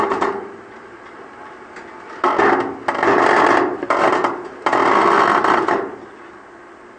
Av. Yves Brunaud, Toulouse, France - metalic vibration 05
métal palisade moving by the action of the wind
+ rubbing of tree branches
Captation : ZOOM H4n